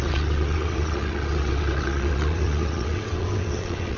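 A machine running steadily with a low hum made of several steady tones, unchanging throughout.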